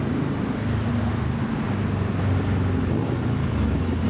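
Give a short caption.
Sports car engine accelerating hard along a street, its pitch sliding down and back up as it revs through the gears. After a sudden change it settles to a steady idle.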